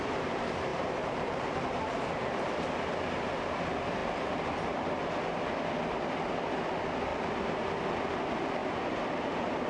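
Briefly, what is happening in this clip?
Seoul Subway Line 2 train running, heard from inside the car: a steady, loud rumble of wheels on rail with a faint steady tone in it.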